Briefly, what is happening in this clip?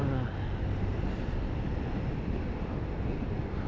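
Motorcycle riding along a road: steady engine hum under loud rushing wind noise on the microphone.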